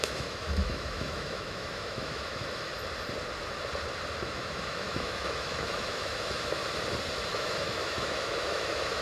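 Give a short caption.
Firework fountain spraying gold sparks: a steady hiss that slowly grows louder.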